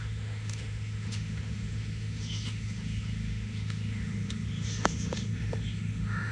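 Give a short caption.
Birds calling outdoors.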